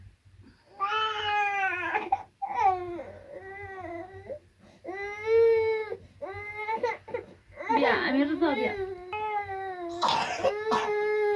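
A young child crying in a series of drawn-out, high-pitched wails with short gaps between them, with a sharp, louder burst about nine and a half seconds in.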